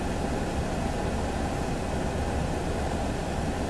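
Steady low rumble inside a parked car's cabin, even throughout.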